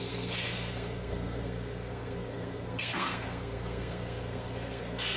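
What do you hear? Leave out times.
Steady hum of a Long Island Rail Road M7 electric railcar, heard inside its small restroom.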